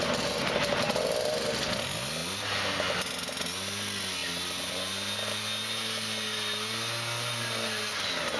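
A Vespa scooter's two-stroke engine revving up about one and a half seconds in, held at high revs with a slightly wavering buzz for several seconds, then dropping back down near the end, over the steady rumble of other scooters idling.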